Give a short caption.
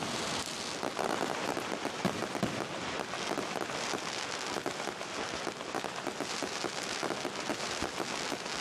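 Fireworks display.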